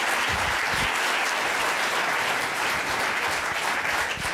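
An auditorium audience applauding steadily after a keynote talk, fading slightly near the end.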